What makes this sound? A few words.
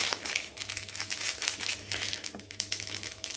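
plastic bag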